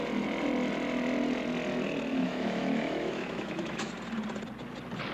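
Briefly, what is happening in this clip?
Small outboard motor on a skiff running.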